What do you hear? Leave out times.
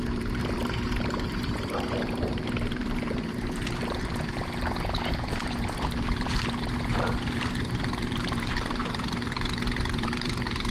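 Buzzbait retrieved across the pond surface, its spinning blade churning and gurgling the water in a steady buzz.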